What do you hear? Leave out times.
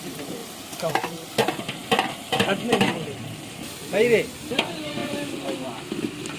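Field snails frying with onions, tomatoes and green chillies in a large aluminium pot, sizzling steadily while being stirred, with scrapes and knocks at intervals.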